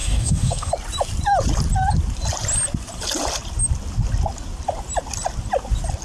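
A dog whining in short, high whimpers, in two runs: one starting about half a second in and another near the end. A low wind rumble on the microphone runs underneath.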